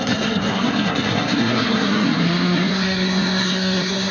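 Super Stock pulling tractor's engine running hard under load as it drags the weight sled. The engine note steps down in pitch about two seconds in and then holds steady.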